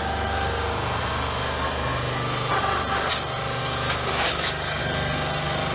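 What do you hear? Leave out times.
Electric wood-log sawdust grinder running under load, chewing wood into sawdust: a loud, steady machine hum with short bursts of crackling now and then.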